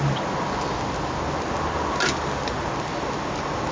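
Glass vase rim clicking once against the neck of a plastic bottle about two seconds in, over a steady hiss, while the vase drains etching liquid into the bottle.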